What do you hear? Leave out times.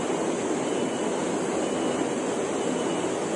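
Small waterfall pouring into a rock pool: a steady, unbroken rush of falling water, with a constant high cicada drone above it.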